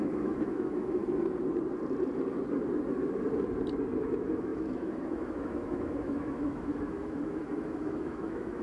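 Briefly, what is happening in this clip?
LMS Royal Scot class three-cylinder 4-6-0 No. 46115 Scots Guardsman working a heavy thirteen-coach train in the distance, its exhaust heard as a loud, steady roar without distinct beats.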